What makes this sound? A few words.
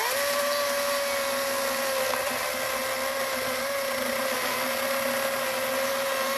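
chainsaw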